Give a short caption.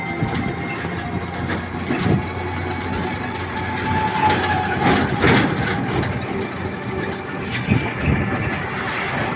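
A motor rickshaw driving along.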